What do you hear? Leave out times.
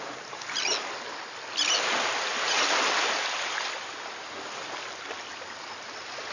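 Outdoor wind and surf ambience.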